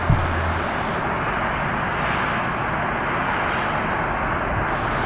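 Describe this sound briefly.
Steady rushing outdoor background noise.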